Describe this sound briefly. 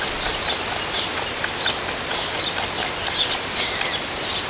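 A lamb suckling from a hand-held milk bottle: irregular wet sucking and smacking clicks over a steady outdoor hiss.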